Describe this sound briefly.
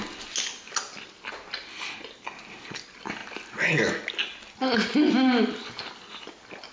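Close-miked chewing of club sandwiches, with many soft wet mouth clicks and crackles, broken by a few short hummed voice sounds of enjoyment.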